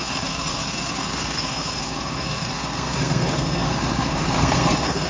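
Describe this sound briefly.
Homemade bandsaw mill running steadily while its blade rips timber planks lengthwise, a constant mechanical drone under a high cutting hiss. The hiss drops away briefly a few times, between passes of the board.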